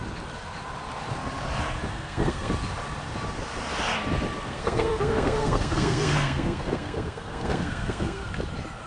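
Wind buffeting the microphone and road noise on a moving e-bike, with a faint steady whine. A motor vehicle swells past from about three and a half to six and a half seconds in.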